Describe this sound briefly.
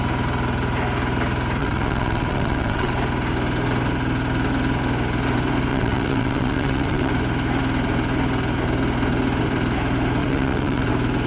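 Small drum concrete mixer running with a loud, steady mechanical drone.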